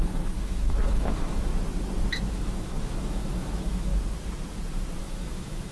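Low steady electrical hum and room noise, with a brief faint high blip about halfway through.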